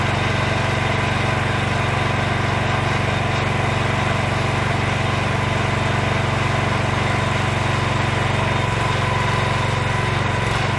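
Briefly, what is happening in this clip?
Engine of a homemade water well drilling rig running steadily, a constant loud drone that does not change in speed.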